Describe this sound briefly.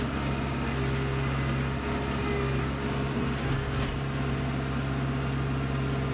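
Kubota Grand L4760 tractor's diesel engine running steadily under load, driving its PTO-powered front snowblower as it throws snow, heard from inside the enclosed cab: a constant drone with a strong low hum.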